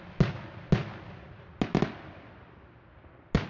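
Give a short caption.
Aerial firework shells bursting overhead: a string of about eight sharp, echoing bangs at irregular intervals.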